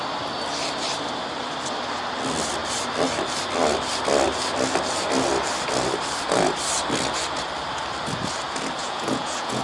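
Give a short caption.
Hand sanding of a Toyota Coaster bus's painted metal roof: sandpaper rubbing in repeated back-and-forth strokes.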